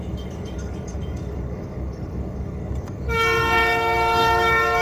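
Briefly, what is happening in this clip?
Montana Rail Link freight train's diesel locomotives approaching with a low engine rumble that grows steadily louder. The locomotive's multi-chime air horn sounds two long blasts of a several-note chord.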